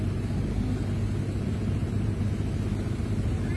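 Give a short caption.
Steady low rumble of a vehicle's engine and running noise, heard from inside the cab as it drives slowly through floodwater.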